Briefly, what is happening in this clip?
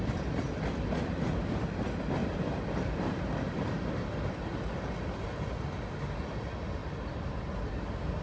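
Freight cars of a long mixed manifest train rolling past: a steady rumble of steel wheels on the rails, with repeated clicks as the wheels cross the rail joints.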